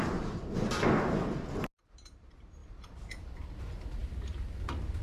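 Workshop clatter of metal parts being handled during truck brake work: knocks and clinks over a noisy rumble. About one and a half seconds in it cuts off abruptly, then comes back as a quieter low rumble with a few light clicks.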